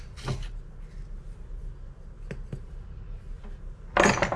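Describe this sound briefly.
Small glass spice jars with metal lids knocking and clinking as they are handled in a drawer: a few light taps early on.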